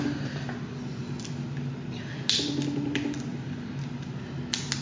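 FaceTime call ringing out through a phone speaker: a steady ring tone repeating about every three seconds over a low hum, with a few handling clicks. The call is still unanswered.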